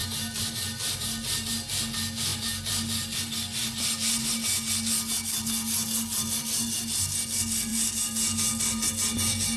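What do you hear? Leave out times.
Hand wire brush scrubbing a rusty steel cleaver blade in rhythmic back-and-forth strokes.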